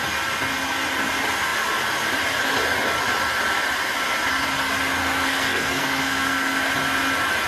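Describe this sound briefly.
Bosch Professional heat gun blowing hot air onto the wooden blade of a cricket bat.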